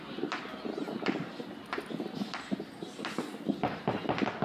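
Fireworks going off in sharp, irregular bangs and crackles that come faster in a cluster near the end, over the murmur of a crowd.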